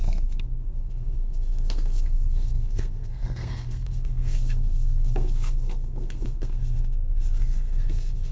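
Paper and thin card rustling and scraping in short bursts as a folded pop-up card and its paper cover are handled and pulled apart, over a steady low hum.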